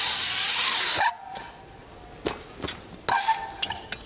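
BMX bike riding in a concrete skatepark bowl: a loud rush of noise for about the first second, then quieter rolling noise with a few sharp clicks and knocks.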